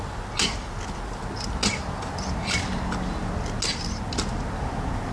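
Katana cutting a rolled target five times, each cut a short sharp sound about a second apart. Near the end, a loud shout from a single voice.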